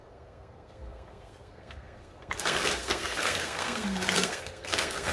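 Plastic packaging rustling and crinkling as a package is handled and opened. It starts suddenly about two seconds in after a quiet stretch, with a couple of brief murmurs of a woman's voice over it.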